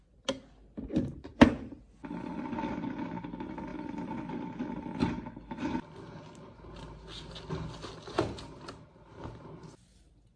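Drip coffee maker: a few clicks and knocks as it is shut and set going, then the machine running steadily as it brews, with a few more knocks. The running stops about nine and a half seconds in.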